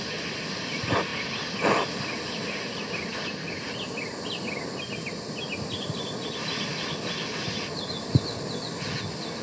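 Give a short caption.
Steady hiss of a handheld butane torch flame playing on a fidget spinner's metal ball bearing, with a few sharp ticks scattered through.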